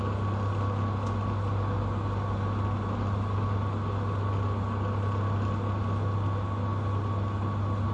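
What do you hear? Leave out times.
Quality Camp mini tumble dryer running with its drum tumbling a load of microfiber cloths: a steady low motor and fan hum with a constant high whine over it.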